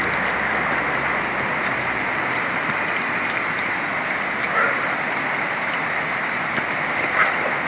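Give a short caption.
Steady faint hiss of background noise.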